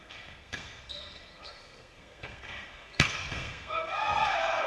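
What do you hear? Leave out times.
Volleyball being played in a gym hall.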